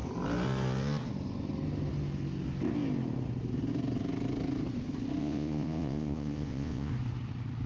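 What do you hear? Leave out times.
Dirt bike and sport quad engines running as they ride.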